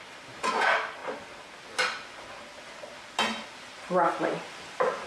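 A utensil scraping and stirring breadcrumb stuffing in a skillet, four short strokes, over a faint simmer on low heat. A woman says a word near the end.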